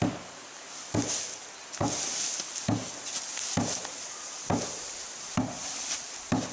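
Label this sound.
percussion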